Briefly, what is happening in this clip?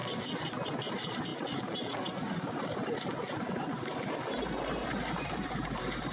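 Bajaj CT100 motorcycle's small single-cylinder four-stroke engine running steadily while riding.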